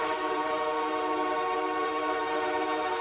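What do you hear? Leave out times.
Los Angeles Kings arena goal horn.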